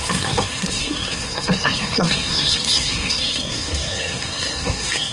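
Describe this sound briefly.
Birds chirping over a faint steady hiss of open air, with a few short sharp clicks.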